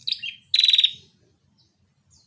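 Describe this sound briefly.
Female prinia (prenjak) calling: sharp, high chirps in quick bursts of two to four, with short pauses between, over and over.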